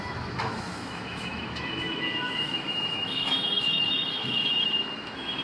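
A cloth duster wiping a whiteboard: steady rubbing strokes with a high squeak that sets in about two seconds in and holds almost to the end.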